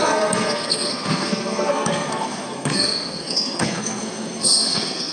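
A basketball bouncing on a gym floor during play, about five irregularly spaced bounces, with a couple of short high sneaker squeaks on the court.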